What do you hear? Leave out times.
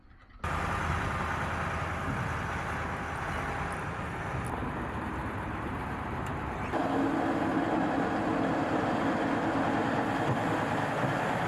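Heavy military trucks and an armoured vehicle driving past close by, their engines running loudly. The sound is cut into several sections that change suddenly in loudness.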